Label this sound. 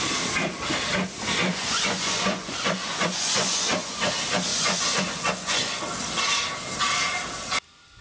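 steam locomotive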